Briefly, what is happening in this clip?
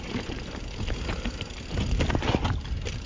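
Mountain bike rolling over a rough trail: tyres on dirt and gravel, with frequent knocks and rattles from the bike over bumps and a low rumble underneath.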